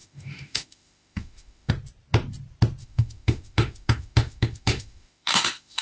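Hands handling a plastic ink pad case on a craft mat: a run of light taps and knocks, two or three a second, then a short spell of scraping and rustling near the end.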